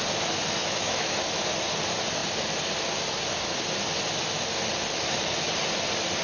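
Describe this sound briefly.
Steady hiss of a spray gun spraying continuously, as used in spray-on chrome application, with no break or change in level.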